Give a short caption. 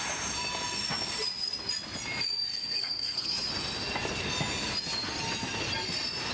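Freight train bogie hopper wagons rolling past close by: wheel flanges squealing against the rails in many short, high-pitched tones, over the rumble and irregular knocking of wheels on the track.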